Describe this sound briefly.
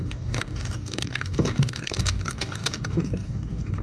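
A motor's steady low hum.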